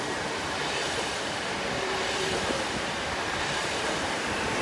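PKP Intercity ED161 (Pesa Dart) electric multiple unit running out of the station past the platform: steady rolling noise of wheels on rails, with faint brief tones from the drive.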